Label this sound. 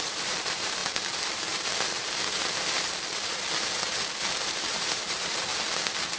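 sparkler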